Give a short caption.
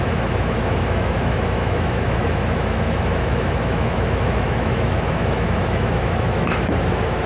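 Steady background hiss with no speech.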